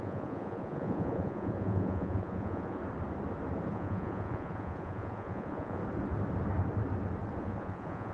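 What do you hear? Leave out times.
Emirates Airbus A380's four jet engines at climb power as it passes overhead.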